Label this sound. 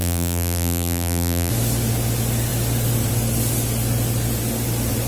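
spray gun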